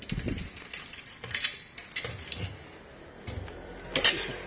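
A bunch of keys jangling and clicking against a bicycle's rear-wheel ring lock as it is locked, with a few short low handling knocks in between.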